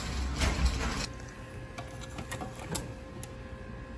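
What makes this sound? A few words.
room ambience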